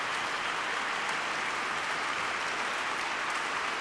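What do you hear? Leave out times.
Concert audience in a church applauding steadily: dense, even clapping that keeps the same level throughout.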